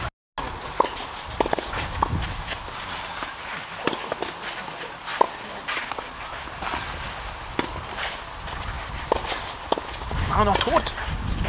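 Tennis on a clay court: a few sharp racket-on-ball strikes, one to two seconds apart, with footsteps on clay over a low outdoor rumble. Voices come in near the end.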